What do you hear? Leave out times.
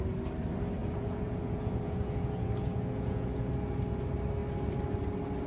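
Interior drone of a Scania K230UB single-deck bus under way.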